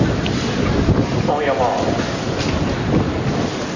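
Wind buffeting the microphone outdoors, a steady low rumble, with a faint voice heard briefly partway through.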